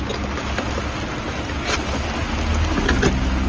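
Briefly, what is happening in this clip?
Clicks, taps and light clatter of cooking gear being handled at a small portable gas stove, over a steady low hum.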